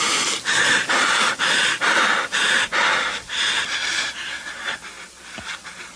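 A man's rapid, heavy breathing, about three breaths a second, fading away over the last couple of seconds.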